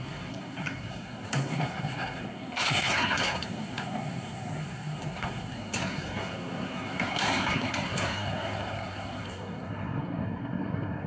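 Komatsu PC78UU mini excavator's diesel engine running steadily while it digs, with a loud burst of scraping noise from the bucket working the soil about two and a half seconds in, another about seven and a half seconds in, and lighter clanks between.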